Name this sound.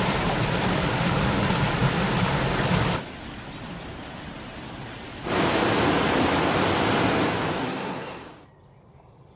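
stream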